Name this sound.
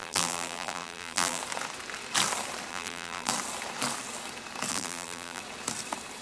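crackers crushing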